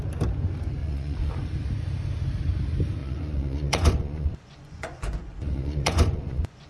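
Steel walk-through door on a shipping container being shut, with weather stripping clipped into the door jamb: two sharp knocks as it closes and latches, about three and a half and five and a half seconds in. A low rumble of wind on the microphone runs underneath.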